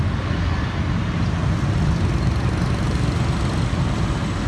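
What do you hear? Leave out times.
Steady low rumble of city street traffic in the background, with no single vehicle standing out.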